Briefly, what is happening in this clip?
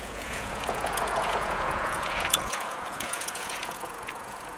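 A bicycle being ridden over grass and concrete: a noisy rolling rush of the tyres with many sharp knocks and rattles of the frame and chain.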